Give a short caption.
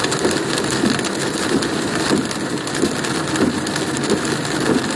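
Rain hitting the car's roof and windshield, heard from inside the cabin: a dense, irregular patter of drops over a steady hiss.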